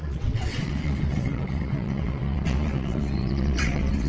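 Steady low outdoor rumble, with two brief high sounds, one near three seconds in and one near the end. The swinging pendulum itself is silent.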